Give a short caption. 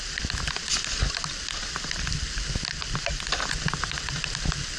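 Rain falling on the water and the wooden boat: many irregular, sharp drop taps over a steady light hiss.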